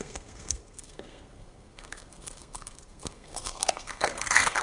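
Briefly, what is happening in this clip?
Samoyed dog crunching and chewing crisp puffed corn snacks close to the microphone.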